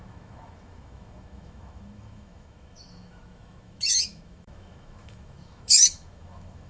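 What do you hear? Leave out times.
Female double-collared seedeater (coleiro) calling.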